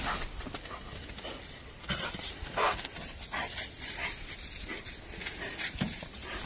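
Dog panting, fairly quietly, with a few short, sharper breaths a little over halfway through.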